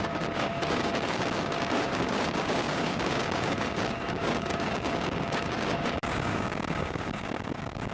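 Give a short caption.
Military helicopter rotor and turbine noise in flight: a steady rush with wind on the microphone and a faint steady whine.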